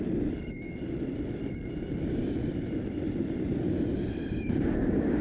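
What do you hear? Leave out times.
Airflow buffeting the camera microphone during a tandem paraglider flight.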